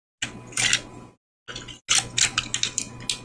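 Small round number tokens clicking and tapping against one another and the tabletop as a handful is gathered off a journal cover and set down. There are a few clicks about half a second in, then a quick run of sharp clicks in the second half.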